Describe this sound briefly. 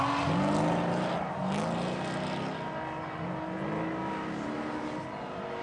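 Two drift cars in a tandem run, engines revving up and dropping back over and over as the drivers work the throttle, with tyres screeching.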